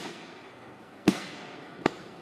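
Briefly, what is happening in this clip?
Fireworks display: aerial shells bursting with sharp bangs, more than a dozen at uneven intervals, each trailing off in a fading echo.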